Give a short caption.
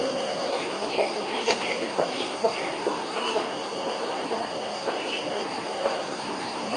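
Insects shrilling steadily in several high tones.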